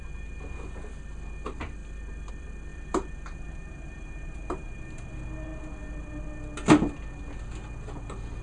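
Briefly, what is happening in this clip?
Scattered plastic clicks and knocks as a car headlight is handled and its lens is pried off the housing, over a steady low hum.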